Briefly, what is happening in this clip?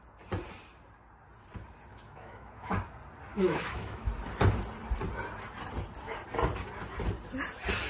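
A pit bull romping on a bed in play: knocks and rustling of paws on the duvet.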